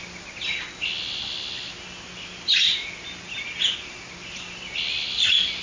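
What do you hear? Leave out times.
Budgerigars chattering: short chirps and buzzy, rapidly pulsed warbles.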